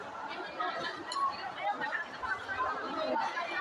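Chatter of several voices in a busy café, with a light clink of cutlery about a second in.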